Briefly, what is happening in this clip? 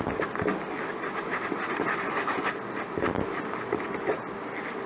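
Wooden stick stirring thick plaster paste in a plastic tub: irregular knocks and scrapes as the stick hits and drags along the tub's sides and bottom.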